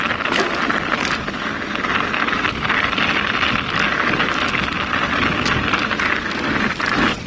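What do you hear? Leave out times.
Mountain bike being ridden on a trail: a steady rush of tyre and wind noise with many small ticks and rattles.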